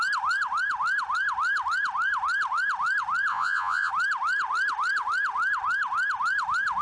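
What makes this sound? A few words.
siren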